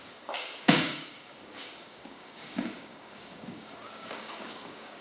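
Grapplers' bodies thudding onto a foam training mat during a scramble: a sharp thud about a second in, a smaller one just before it, and a lighter one near three seconds in, followed by faint shuffling on the mat.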